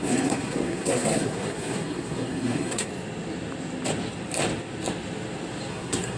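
Fried bread slices being placed one by one into cooled sugar syrup in a metal pan: about half a dozen short, sharp taps as the pieces and fingers meet the syrup and pan.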